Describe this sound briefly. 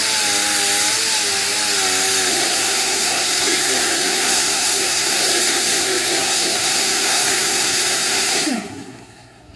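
Pneumatic right-angle grinder with a buffing disc grinding sheet-metal paint: a steady whine over a hiss of air. The pitch wavers and dips as the disc bogs under load, kept at low speed to avoid heat buildup and warping the panel.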